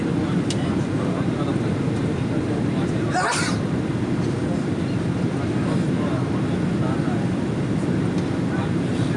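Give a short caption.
Steady low rumble of a jet airliner's cabin, the engines and air system holding an even level throughout.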